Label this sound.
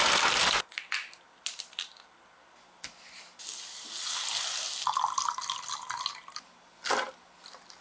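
sizzling oil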